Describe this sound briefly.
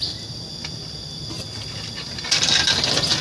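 Insects chirping steadily in the background.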